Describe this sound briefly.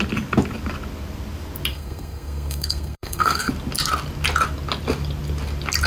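Close-miked chewing and crunching of candy-shelled chocolate mini eggs with chocolate mousse.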